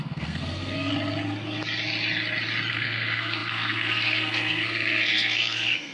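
Small single-cylinder motorcycle engine running under load, straining as the bike labours through deep mud. Its note dips and wavers, and drops away briefly about five and a half seconds in before picking up again.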